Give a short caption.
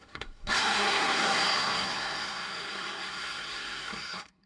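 Cordless DeWalt saw cutting into the wooden deck framing: a few faint knocks as it is set against the wood.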